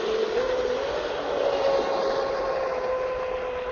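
Traxxas M41 RC speed boat's brushless motor whining under throttle on a 4S battery. Its pitch climbs about a second in as the throttle is opened further, then holds and slowly sinks as the boat runs away across the water.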